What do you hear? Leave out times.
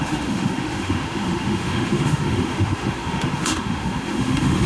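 Road traffic noise: a steady low rumble of passing vehicles, with short high-pitched beeps now and then and a few sharp clicks.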